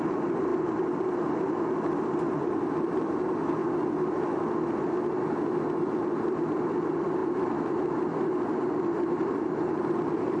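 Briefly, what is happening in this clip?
Steady, loud cabin noise of a jet airliner in cruise flight: engine and airflow noise heard inside the cabin, unchanging throughout.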